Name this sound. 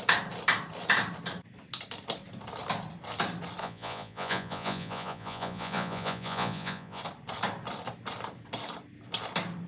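hand tool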